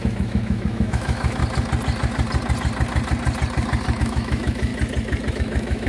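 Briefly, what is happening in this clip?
Single-cylinder stationary engine running steadily with a rapid, even thumping beat, driving a sugarcane crusher through flat belts and pulleys.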